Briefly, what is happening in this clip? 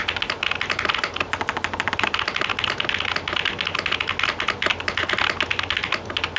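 Fast continuous typing on a ZUOYA GMK67 mechanical keyboard with Zion Studios Peri Candy linear switches, modded stabilizers and custom keycaps.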